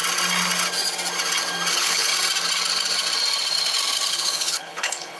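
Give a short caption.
A woodworking tool working hardwood.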